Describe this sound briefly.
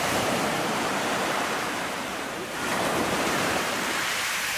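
Small sea waves washing in at the shoreline, swelling into two louder surges of surf.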